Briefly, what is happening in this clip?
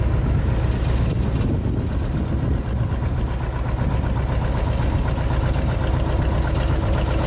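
Engine of heavy machinery running steadily.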